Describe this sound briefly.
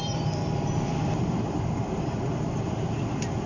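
Steady jet airliner cabin noise in flight, heard from a window seat beside the engine: a constant low engine drone under the rush of air.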